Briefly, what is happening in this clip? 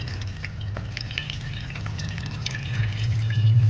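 Tap water running and splashing into a stainless steel pan in a steel sink while a rubber-gloved hand scrubs it, with scattered small clicks and knocks.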